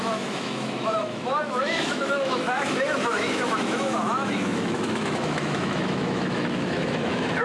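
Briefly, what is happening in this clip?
Engines of several hobby stock race cars running at speed around a dirt oval, a steady mechanical noise.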